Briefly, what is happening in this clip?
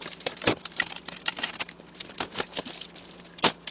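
Irregular knocks, clunks and scrapes of cardboard boxes and a plywood crate being shifted and handled, with a few sharper, louder knocks among them.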